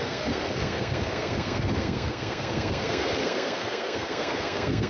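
Surf washing on the shore, with wind buffeting the microphone in uneven low gusts.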